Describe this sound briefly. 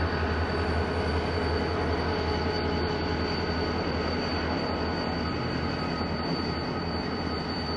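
Pair of EMD geep diesel locomotives running with a low, steady rumble while slowly shoving covered hopper cars, with steel wheels squealing a steady high-pitched squeal as the cars round the curved track.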